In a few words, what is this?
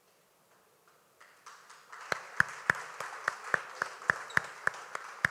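applause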